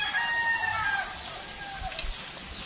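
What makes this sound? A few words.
rooster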